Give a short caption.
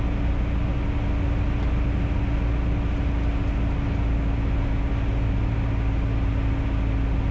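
Piper Cherokee's piston engine and propeller droning steadily, heard inside the cockpit on approach.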